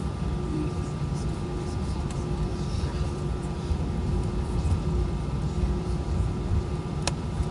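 Airbus A320 taxiing, heard from inside the cabin: a steady low rumble with a constant engine hum. A single sharp click near the end.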